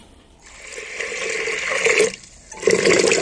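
Water pouring into an aluminium pressure cooker onto soaked split black gram, in two stretches: a softer pour from about half a second in, a brief pause, then a louder pour near the end.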